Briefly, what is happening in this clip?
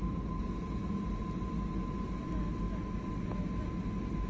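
Jet airliner cabin noise during the descent to landing: a steady roar of engines and airflow with a high whine that drifts slightly lower over the stretch.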